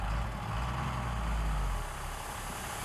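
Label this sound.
diesel truck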